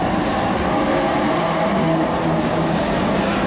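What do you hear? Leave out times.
Container-laden flat wagons of an intermodal freight train rolling past, their wheels running on the rails.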